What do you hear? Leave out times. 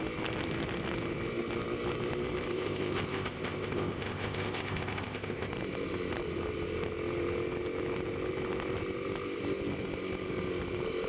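Motorcycle engine running at cruising speed, its pitch easing down and back up a few times as the throttle changes, with road and wind noise.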